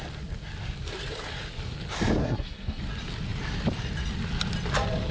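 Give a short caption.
Wind buffeting the microphone of a camera on a cyclocross bike while it is ridden hard, with frequent knocks and rattles from the bike going over rough ground.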